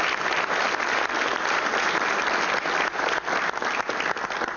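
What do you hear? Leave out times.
Audience applauding.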